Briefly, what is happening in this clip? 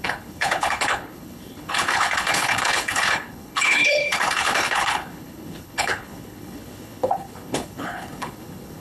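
Computer keyboard typing in irregular bursts.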